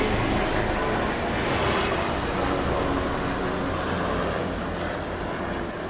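Steady, loud rush of wind and water with a low droning hum, heard from the deck of a cruise ship under way; it eases off slightly near the end.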